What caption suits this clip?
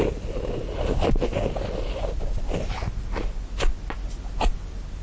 wood balls friction, scrape
Medium to small sized wooden balls rubbing against each other.